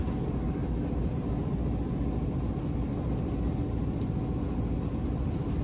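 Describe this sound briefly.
Steady mechanical hum with a low rumble and several steady tones, with a few light clicks, from machinery in a car wash bay.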